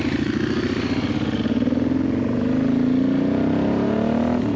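Honda Transalp 700's V-twin engine, fitted with a de-catted exhaust header, accelerating hard with the revs climbing steadily, then dipping briefly near the end.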